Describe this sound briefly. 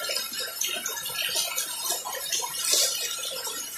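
Rain falling onto grass and a puddle of standing water.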